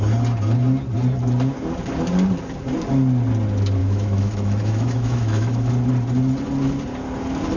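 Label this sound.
car engine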